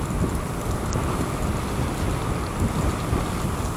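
Steady rumbling ride noise from an e-bike moving along a dirt path: wind buffeting the camera microphone and tyres rolling over the packed gravel surface.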